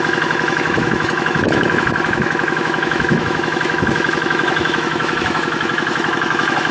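A vehicle engine idling steadily, with a couple of brief soft knocks.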